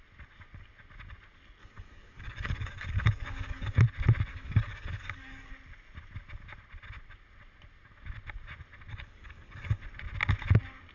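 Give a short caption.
Mountain bike ridden fast down a rocky forest singletrack, heard from a GoPro on the bike or rider: steady wind rush on the microphone and tyre rumble. Sharp knocks and rattles as the bike hits bumps and rocks.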